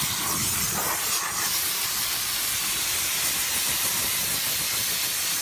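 Steam jetting steadily from the wand of a Chief Steamer 125 psi steam cleaner against the inner fender well: a loud, steady hiss.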